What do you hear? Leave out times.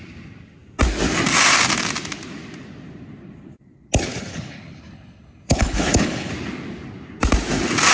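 6-inch aerial canister shells firing.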